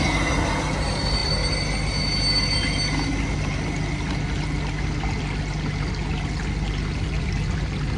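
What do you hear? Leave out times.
LGB 2095 'Bobo' G-scale model locomotive running along garden railway track, its motor and wheels humming, over a steady wet hiss of rain.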